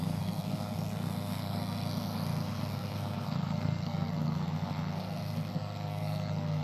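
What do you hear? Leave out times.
Two-stroke brush-cutter engine rigged as a long-tail boat motor, running steadily under load as it pushes a small boat, its pitch wavering a little.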